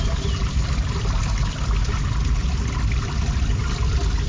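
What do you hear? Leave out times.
Floodwater trickling and pouring steadily down through a storm drain grate as the leaves blocking it are cleared, the drain beginning to take the standing water.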